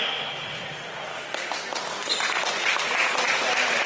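Audience applause, thin at first and picking up about one and a half seconds in.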